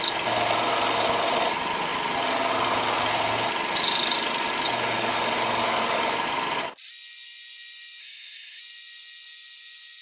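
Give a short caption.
Power tools cutting a metal plate. First comes a steady, high saw whine.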